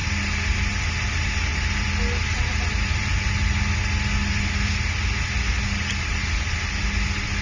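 Steady low rumble with a faint hum that comes and goes: background noise with no distinct event.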